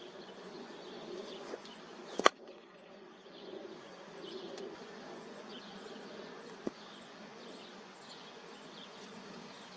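A single sharp crack about two seconds in, a cricket bat striking the ball, with a smaller knock later, over the steady buzzing of insects.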